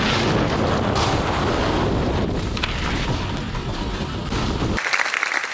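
Wind buffeting the microphone of a snowboarder's action camera as he rides, a loud rumbling rush. Near the end it cuts off suddenly into a burst of applause.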